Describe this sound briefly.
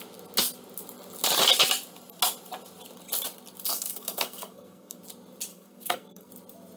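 Stiff clear plastic blister packaging crackling and clicking as it is pried open by hand.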